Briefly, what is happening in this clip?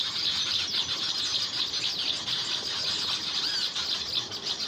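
Small birds chirping in a dense, continuous chorus of quick high chirps.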